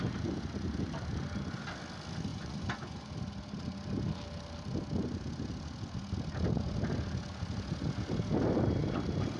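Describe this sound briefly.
Diesel engines of a wheeled excavator at work and a tractor idling beside it, the engine noise rising and falling as the excavator digs and swings, with a few short knocks as its bucket works the sand.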